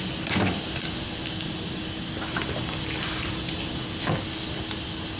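Irregular light clicks and clinks of small metal parts and hand tools being handled on a workbench, the sharpest near the start, over a faint steady hum.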